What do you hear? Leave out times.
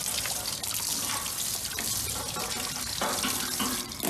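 Garden hose spraying water, a steady hiss of running and splashing water.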